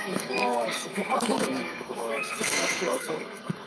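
Football players shouting and calling to each other during play, with two sharp thuds about one and a half seconds in, typical of the ball being kicked.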